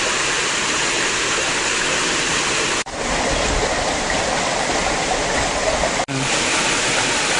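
Forest stream and small waterfall rushing steadily over rocks. The sound drops out for an instant twice, about three and six seconds in.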